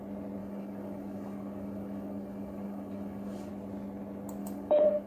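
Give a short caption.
A steady low electrical hum.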